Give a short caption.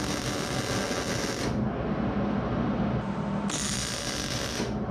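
Wire-feed welder laying welds on a steel canopy post.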